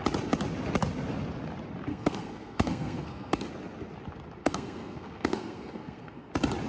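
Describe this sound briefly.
Aerial fireworks display.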